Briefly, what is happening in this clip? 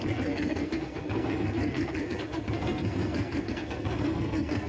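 GO Transit push-pull commuter train of bi-level coaches passing at about 65 km/h, pushed by two diesel locomotives (an MP54 and an MP40). It rumbles with wheels clattering on the rails.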